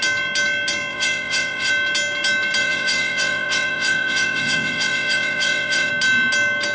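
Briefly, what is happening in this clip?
Railroad crossing warning bell ringing in a fast, steady rhythm while the gates are down and the lights are flashing, the signal that a train is approaching.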